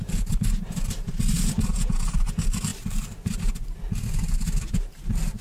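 Charcoal pencil scratching on toned paper in quick, repeated hatching strokes.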